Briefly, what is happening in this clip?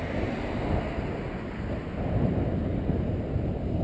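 Wind buffeting the microphone of a helmet camera on a moving bicycle: a steady, fluttering low rumble.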